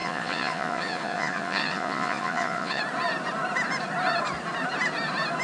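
A flock of snow geese calling: a dense, unbroken chorus of many short, high honks overlapping one another.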